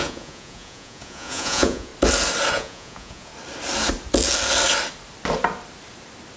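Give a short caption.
Chef's knife slicing lengthwise through a raw peeled potato on a wooden cutting board.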